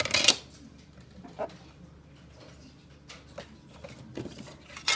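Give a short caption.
A plastic set square and ruler being shifted across the paper on a drawing board.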